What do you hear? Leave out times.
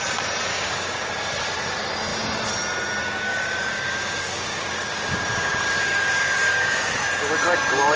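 Several small electric RC model airplanes flying overhead, their motors and ducted fans whining, with the pitch of each gliding slowly up and down as the planes circle and change throttle.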